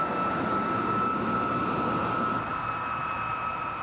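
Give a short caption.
De Havilland Venom jet fighter's engine running, a steady turbine rush with a loud high whine that slowly falls in pitch.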